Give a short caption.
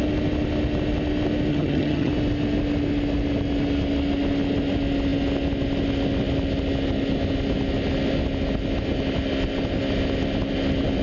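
2003 Kawasaki Ninja 250's parallel-twin engine running at a steady freeway cruise, its note holding a near-constant pitch that sags and rises a little, under a heavy low rush of wind noise.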